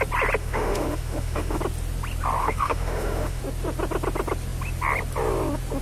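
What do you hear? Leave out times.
Chukar partridge calling over and over, faint.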